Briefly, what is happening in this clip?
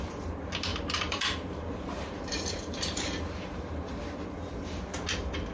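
Irregular sharp clicks and taps of small metal parts and hand tools being handled, a few louder than the rest.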